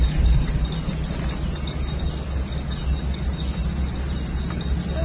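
Insects chirping in a steady high, rapid trill over a constant low rumble, with a faint bird-like call near the end.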